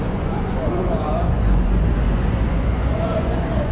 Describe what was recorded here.
field recording in Haifa downtown